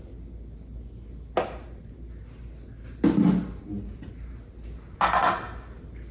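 Kitchen pots and utensils clattering in three sharp knocks, a little under two seconds apart, the second and third loudest.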